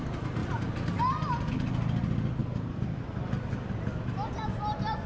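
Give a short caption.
Street ambience.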